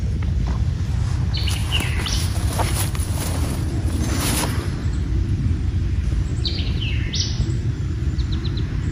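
Outdoor ambience: a steady low rumble with several short, high bird chirps scattered through, including a quick run of little notes near the end.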